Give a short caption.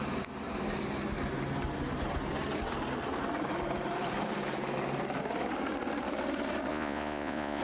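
An engine running steadily.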